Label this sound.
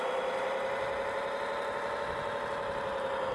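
model bulldozer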